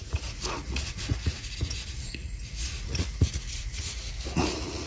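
Light rubbing and scattered small knocks of a sleeve and gloved hand brushing against the phone and the engine-bay hoses.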